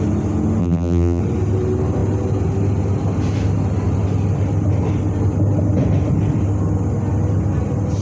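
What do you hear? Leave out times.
Z 20500-series (Z2N) electric multiple unit's traction equipment running over a steady rumble and hum.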